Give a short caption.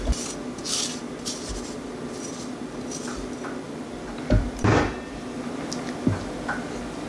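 Crumbly pie dough scraped and tipped from a glass mixing bowl into a bowl on a kitchen scale with a silicone spurtle: soft scraping and sliding with a few light bowl knocks.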